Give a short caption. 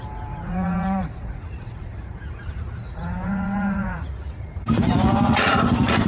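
Cattle mooing.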